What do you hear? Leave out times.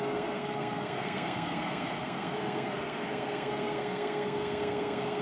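Jet airliner engines running.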